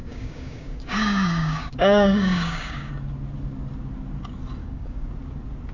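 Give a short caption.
A woman's breathy inhale.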